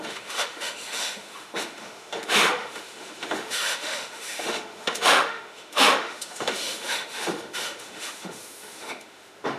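A cloth rag wiping across an oven door's inner glass pane in a dozen or so short, irregular rubbing strokes, clearing off dust and debris.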